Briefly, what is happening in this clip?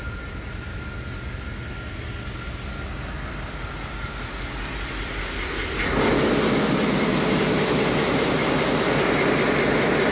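Ship's engine room machinery heard muffled through the control room walls as a steady low drone with a faint thin whine.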